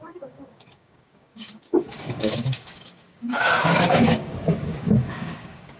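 Hot oil sizzling in bursts around lumpia frying in a pan, with a few sharp pops, the loudest about two and five seconds in.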